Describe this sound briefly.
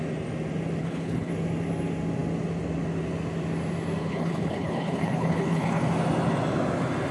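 Heavy diesel engines of a Sany crawler excavator and a dump truck running steadily while the truck's raised bed tips out soil.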